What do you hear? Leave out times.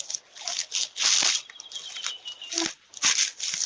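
Dry forest-floor litter and old fern debris crackling and rustling underfoot as someone walks through a stand of ostrich ferns, with fronds brushing past.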